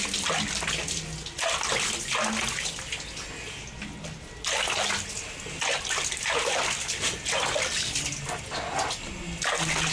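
Water splashing and hands rubbing a wet dog's soapy fur during a bath, in irregular bursts with a short quieter pause partway through.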